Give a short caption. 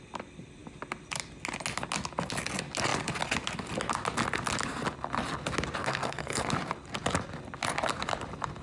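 Plastic instant-noodle packet crinkling in irregular bursts as it is handled and opened.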